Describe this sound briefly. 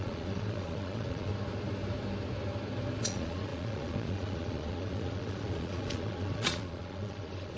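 Steady low mechanical hum, like a fan or kitchen appliance running, with a handful of small sharp clicks and taps as raw chicken wings are handled and deboned over a steel bowl.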